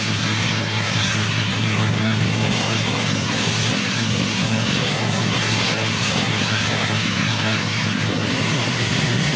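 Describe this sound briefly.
The Avro Lancaster's four Rolls-Royce Merlin V12 engines running at taxi power, with the propellers giving a steady, even drone.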